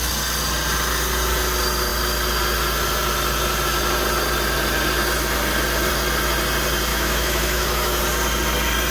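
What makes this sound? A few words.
belt grinder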